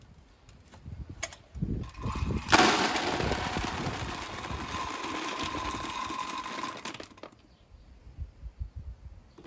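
Wood pellets pouring out of a Traeger Pro Series 575 pellet hopper's dump chute into a plastic storage box, a steady rush that starts suddenly about two and a half seconds in, lasts about four and a half seconds, then trails off into a few scattered pellets. A click and a few knocks come first.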